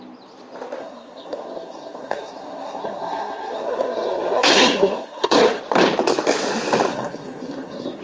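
Skateboard wheels rolling on concrete, growing louder, then a loud clack about four and a half seconds in and two or three more clatters over the next second or two as the board hangs up on the coping and the skater comes down. Faint bird chirps in the background.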